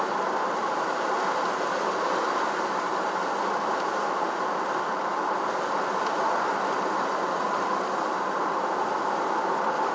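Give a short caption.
Steady road noise of a vehicle being driven: tyres and running gear making an even, unchanging rush of sound.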